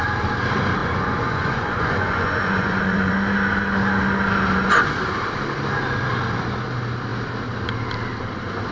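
Car engine running as the car drives round the track, heard from a camera mounted on the outside of the car's body. The engine note holds fairly steady, then drops to a lower pitch about halfway through.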